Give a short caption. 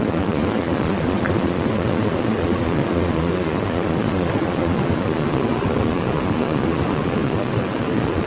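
Stream water rushing over rocks, a steady noise.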